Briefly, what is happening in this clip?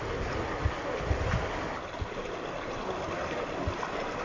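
Floodwater sloshing and lapping in a flooded street as people wade through it, with a few light knocks.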